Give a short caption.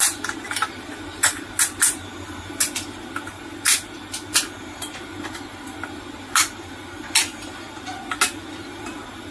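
Sharp metallic clicks and snaps at irregular intervals as a screwdriver pries the spot-welded nickel strips off the cells of a DeWalt power-tool battery pack, over a faint steady hum.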